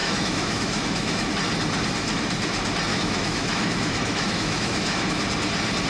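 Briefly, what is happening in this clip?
A large audience applauding steadily in a big arena: a dense, even wash of clapping noise that holds at one level.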